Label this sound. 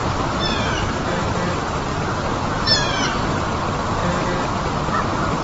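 animal call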